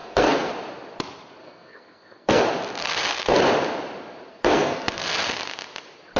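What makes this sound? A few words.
fireworks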